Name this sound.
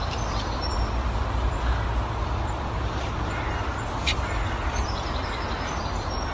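birds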